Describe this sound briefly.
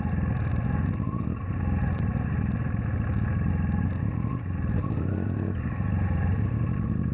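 V-twin cruiser motorcycle engine running at low speed through stop-and-go traffic, heard from a camera mounted on the bike. Its pitch wavers up and down a little with the throttle. The sound is steady and muffled, with little above the midrange.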